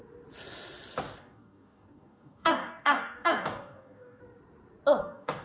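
A woman voicing isolated phonics letter sounds: a drawn-out 'fff' hiss about half a second in, then a short sound, then three quick repeated short syllables falling in pitch midway, and one more near the end.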